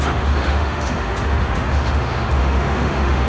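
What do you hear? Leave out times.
Tennis balls struck by rackets during rallies.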